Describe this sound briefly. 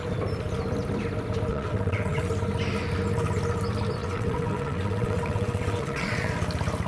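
Boat engine running steadily as the boat motors through calm water.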